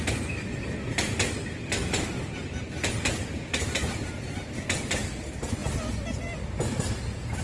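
Freight train of railway tank wagons passing close by: a steady rumble of wheels on rail with repeated clickety-clack as the wheels cross the rail joints.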